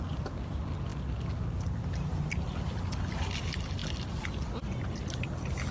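Two people chewing fried fish balls, with scattered small mouth clicks, over a steady low rumble.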